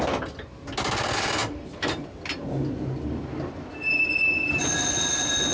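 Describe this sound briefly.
Vintage tram running along the track, heard from the cab: a low motor hum and rumble with repeated clicks and knocks from the wheels and fittings.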